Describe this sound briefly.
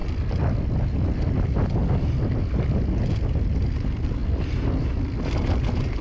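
Wind buffeting the camera microphone over the rumble and rattle of a mountain bike rolling downhill on a dry dirt trail, its tyres crunching over the ground.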